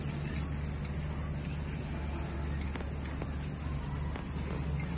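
Insects droning in a steady high chorus over a low steady hum, with a few faint clicks.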